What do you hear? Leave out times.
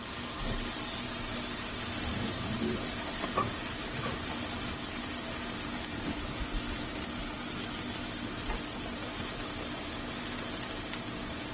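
Coarse-ground brisket beef patty sizzling in a hot cast-iron skillet.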